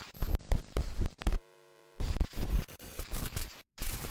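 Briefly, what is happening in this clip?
VHS tape static and glitch noise: loud bursts of hiss and crackle, chopped up by sudden dropouts to silence.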